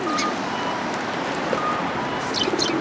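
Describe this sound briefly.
Eurasian tree sparrows giving short, high, falling chirps, a few times, over the low cooing of a pigeon.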